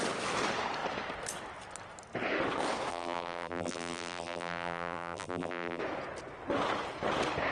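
Shotgun shots on a clay-shooting range: about eight irregularly spaced shots, some louder and some fainter, each trailing a long echo. The strongest comes a little before the end.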